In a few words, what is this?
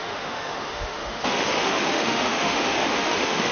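flowing water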